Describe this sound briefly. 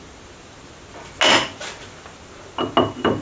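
Steel V-blocks being set down and shifted on the milling machine's T-slotted table, their keys going into the slots: separate metallic clunks and clinks.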